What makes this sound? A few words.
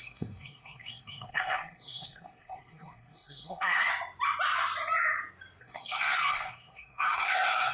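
junglefowl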